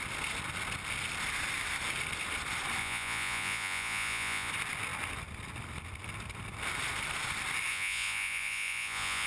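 Freefall wind rushing over the camera's microphone: a loud, steady rush of air buffeting the mic, its higher hiss thinning for a moment around the middle.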